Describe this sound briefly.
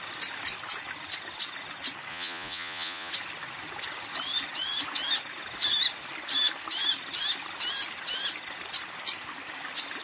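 Female sogon (little spiderhunter) calling.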